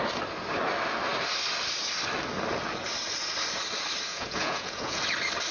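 Oxy-fuel cutting torch hissing as it cuts a tack-welded nut off a rusted exhaust flange stud, throwing sparks. The hiss rises to a harsher, louder blast three times as the cutting oxygen is pressed on against the metal.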